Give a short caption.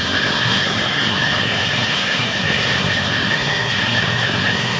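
Small single-cylinder petrol engine running steadily, driving a home-built bandsaw.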